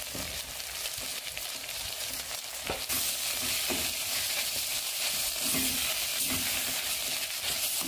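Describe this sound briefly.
Omena frying in a stainless steel pot, sizzling steadily as a wooden spoon stirs the fish, with a few soft knocks of the spoon against the pot.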